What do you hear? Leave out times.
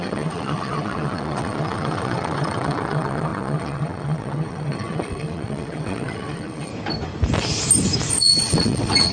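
Old single-car diesel railcar (ex-JNR KiHa 10 type) running.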